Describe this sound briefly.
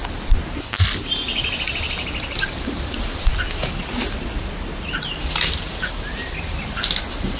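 Insects droning with a steady high tone.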